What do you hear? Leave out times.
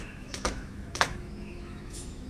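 A jump rope slapping a rubber mat in a series of sharp clicks, with birds calling in the background.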